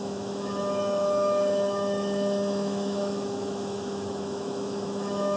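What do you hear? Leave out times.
A steady low machine hum.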